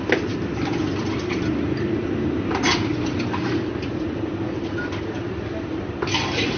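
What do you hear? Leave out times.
A ladle scooping a pink iced drink from a large plastic jug and pouring it into a cup, with a few splashing pours.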